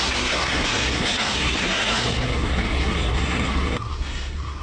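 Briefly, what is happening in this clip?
Factory noise.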